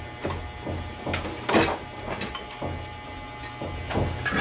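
A metal ladle knocking and scraping against a wok as rendered pork fat is ladled out into a cup, with scattered sharp clinks over a steady low hum.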